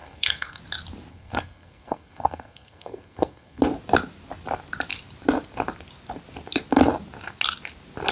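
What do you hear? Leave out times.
Chewing and crunching of water-soaked pieces of blue Uzbek edible clay: sharp, irregular crunches and mouth clicks with short pauses between bites.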